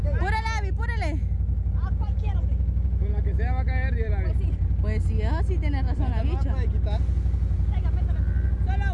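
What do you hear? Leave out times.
Voices talking throughout over a steady low rumble.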